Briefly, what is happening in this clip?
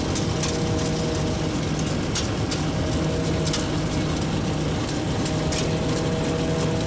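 Kartar combine harvester at work in rice: a steady, loud diesel running note with the header's reel and cutter bar clattering, and many sharp clicks and crackles as the stalks are cut and fed in.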